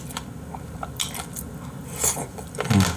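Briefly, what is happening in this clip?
Close-up chewing of chicken gizzards, firm and crunchy-chewy, with many small crisp clicks and crunches.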